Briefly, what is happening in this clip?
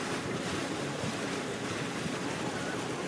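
Steady rushing hiss from a steaming hot-spring mud pot, with wind on the microphone.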